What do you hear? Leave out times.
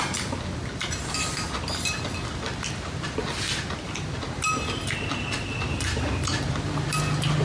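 Chopsticks and a spoon clinking lightly against plates and bowls as salad is scooped onto crackers.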